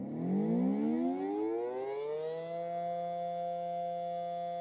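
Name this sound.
warning siren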